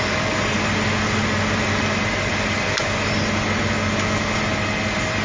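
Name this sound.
machine hum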